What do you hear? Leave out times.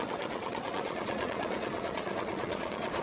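Small engine running steadily with a rapid, even chugging beat.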